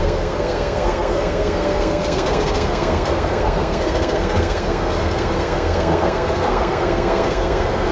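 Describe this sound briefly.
Docklands Light Railway train running along its track.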